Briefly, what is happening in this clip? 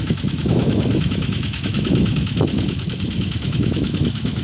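A small engine running steadily with a fast, even clatter.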